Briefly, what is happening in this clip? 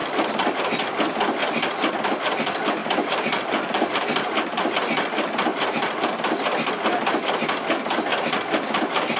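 Large Dutch-made vintage industrial diesel engine running steadily, with a fast, even mechanical clatter.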